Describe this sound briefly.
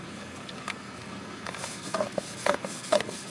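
Hands working the brass valve and plastic tubing fittings of an Arborjet tree-injection canister.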